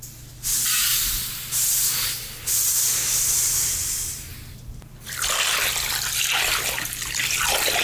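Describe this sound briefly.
Water poured from a glass jug into a hammered copper pot of sugar, splashing, with one sharp knock just after the pour. Trickling and dripping follow, over a steady low hum.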